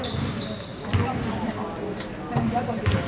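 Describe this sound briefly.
A basketball bouncing on a hardwood gym floor, one sharp knock after another at uneven intervals, ringing in a large sports hall.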